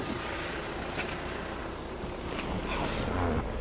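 Hyundai Santa Fe's engine idling with a steady low hum, heard from inside the cabin, with a few light clicks over it.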